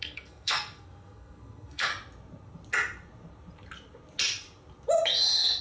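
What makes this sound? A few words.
parrot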